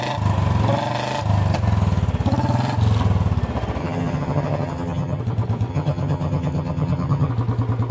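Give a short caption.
Royal Enfield Bullet 350 BS6's fuel-injected single-cylinder engine running loud through an aftermarket bend pipe, with its idle still set high.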